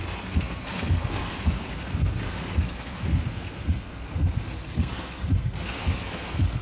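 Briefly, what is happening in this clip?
Heavy rain drumming on a car's roof and windshield, heard from inside the car.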